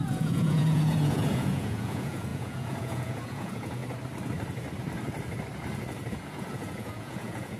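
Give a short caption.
A diesel-electric locomotive passes close at speed.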